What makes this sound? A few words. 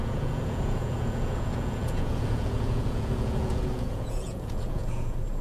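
truck engine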